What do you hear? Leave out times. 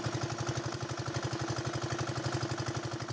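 Engine of a motorized wooden river boat running steadily with a rapid, even chugging.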